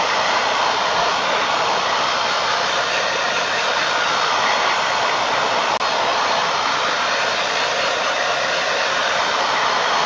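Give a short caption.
Handheld hair dryer blowing steadily over a wet watercolour painting to dry the paint, its tone wavering slightly as it is moved about.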